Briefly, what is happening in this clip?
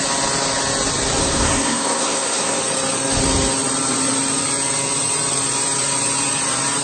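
Etching engraving head of a Steeltailor CNC plasma table scribing lines into steel plate.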